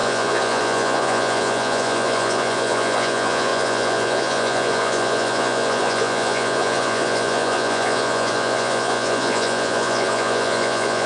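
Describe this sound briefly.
Aquarium pump running steadily: a constant hum with a couple of steady tones over water noise.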